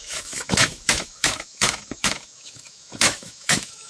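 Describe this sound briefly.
Sharp knocks and taps from bamboo being worked by hand.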